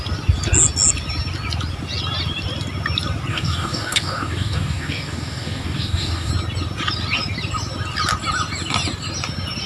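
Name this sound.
birds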